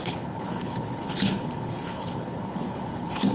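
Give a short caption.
Tarot cards being laid down one at a time onto a table.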